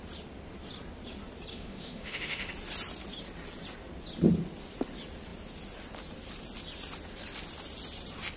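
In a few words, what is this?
animal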